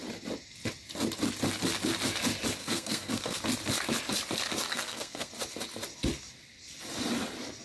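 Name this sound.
grain sifting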